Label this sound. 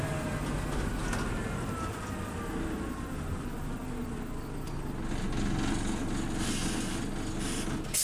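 bus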